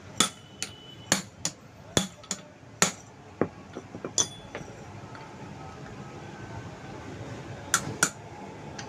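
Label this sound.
hammer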